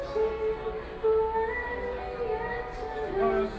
Walking through the site in protest, People and students occupied the Legislature
Binaural recordings